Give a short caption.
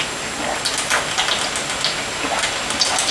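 Malt liquor being chugged nonstop from a 40-ounce glass bottle.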